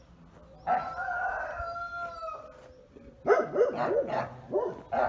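A rooster crows once, a drawn-out call of about two seconds that sags slightly in pitch, starting about half a second in. A dog follows with a quick run of barks.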